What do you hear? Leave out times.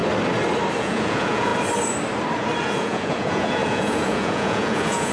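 Freight train of loaded ethanol tank cars rolling past: a steady, loud rumble of steel wheels on rail, with repeated clicks and short faint high-pitched wheel squeals.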